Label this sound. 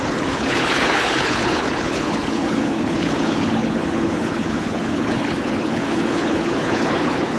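ocean waves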